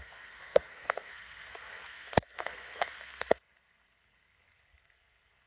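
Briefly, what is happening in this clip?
Shiba Inu digging in wet soil with its front paws, a scratchy rustle dotted with sharp taps that grows louder and busier.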